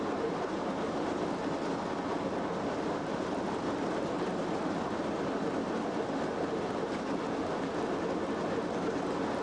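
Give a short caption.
Steady running noise heard inside the cab of Class 87 electric locomotive 87033 travelling at speed.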